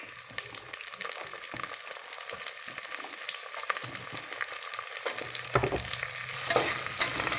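Sliced onion sizzling in hot ghee in an aluminium pressure cooker, stirred with a steel slotted spatula that ticks and scrapes against the pot. The sizzle grows louder over the last couple of seconds.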